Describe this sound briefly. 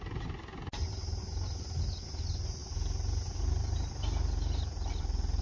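Mahindra diesel tractor engine running with a steady, pulsing low rumble.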